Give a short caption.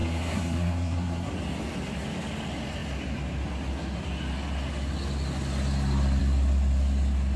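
Steady engine and road noise of a moving road vehicle in traffic.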